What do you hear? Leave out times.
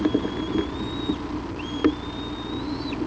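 Thin, high whistled bird notes, three or four drawn-out calls in a row, some rising in pitch. A few sharp snaps and clicks.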